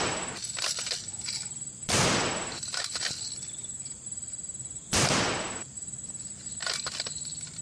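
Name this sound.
toy gun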